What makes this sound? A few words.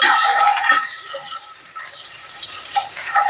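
stirring pot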